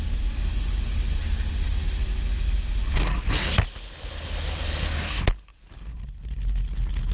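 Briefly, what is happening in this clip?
Single-engine light aircraft's propeller engine droning inside the cabin, with wind rushing past the open door.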